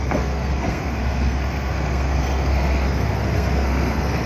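Diesel railcars running with a steady low rumble as a train approaches the platform, with a single click about a third of a second in.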